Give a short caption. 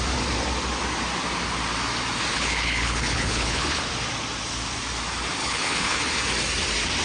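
Cars driving past on a rain-soaked road, their tyres hissing on the wet surface, over steady rain.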